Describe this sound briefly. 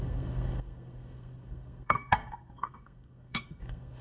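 Porcelain and glass tea ware clinking and tapping in a series of sharp knocks.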